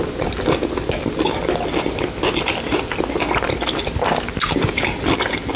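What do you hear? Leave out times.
A person chewing a big mouthful of mac and cheese with fried chicken and crispy fried onions, with many short, sharp crunches throughout.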